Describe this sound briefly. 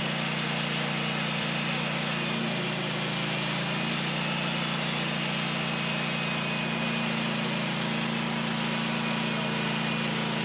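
Engine of a portable band sawmill running steadily.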